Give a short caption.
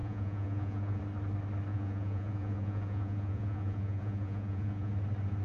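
Samsung front-loading washing machine draining: the drain pump hums steadily under the sound of rushing water.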